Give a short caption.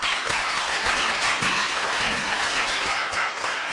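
Audience applauding.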